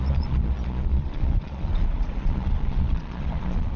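Outboard motor running steadily with a low rumble, heard across the water, with wind buffeting the microphone.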